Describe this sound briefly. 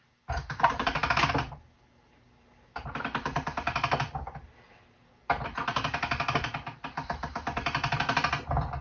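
Hand-cranked pasta machine being turned in four short runs, its gears and rollers clicking rapidly, as polymer clay is rolled through it to condition it.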